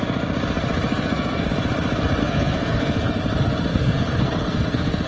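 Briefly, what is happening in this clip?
Single-cylinder Kubota ZT diesel engine of a two-wheel walking tractor running steadily under load, dragging a harrow through paddy mud. The engine note stays even throughout, with a fast, dense firing pulse.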